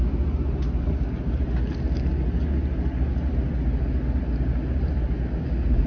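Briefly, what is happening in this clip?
Steady low rumble of background noise.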